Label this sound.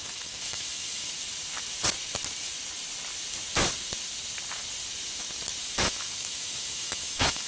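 paintbrush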